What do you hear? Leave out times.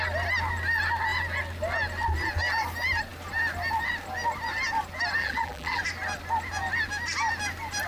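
A huge flock of snow geese calling overhead: a dense, unbroken din of overlapping high honks.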